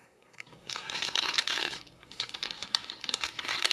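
Plastic bag of Big Bite Baits soft-plastic craws crinkling as it is handled, starting about a second in, with many small crackles.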